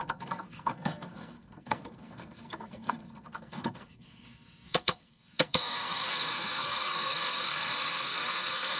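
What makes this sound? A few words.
air conditioner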